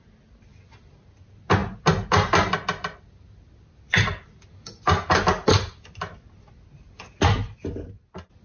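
Hard plastic parts clicking and rattling in a few short spells as the antenna's black plastic connector housing and its round lid are handled.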